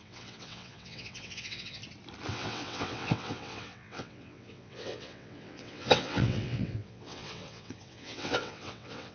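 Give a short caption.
A clear plastic bag crinkling and a cardboard carton rustling as a wrapped appliance part is handled inside the opened box. Scattered knocks come through the rustling.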